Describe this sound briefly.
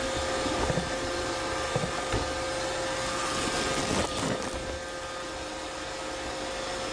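iRobot Roomba 530 robot vacuum running.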